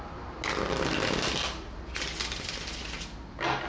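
A deck of tarot cards shuffled by hand: two stretches of rapid card flicking, each about a second long, then a single sharp knock near the end.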